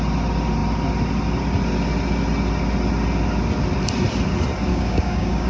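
Automatic car wash running, heard from inside the car: a steady mix of water spray on the body and wash-machinery noise. A few short sharp clicks come about four and five and a half seconds in.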